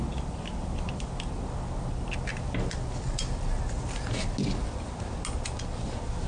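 Scattered light clicks and taps of small metal paintball-pistol regulator parts being handled and fitted back together, a few sharper ones about three to five seconds in, over a steady low background hum.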